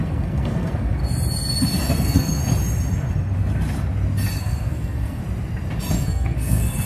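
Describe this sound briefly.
Freight train cars rolling past with a steady low rumble of wheels on rail.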